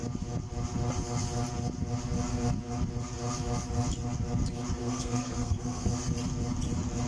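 Loud, steady machine drone: a constant motor hum over a low rumbling noise, unchanging throughout.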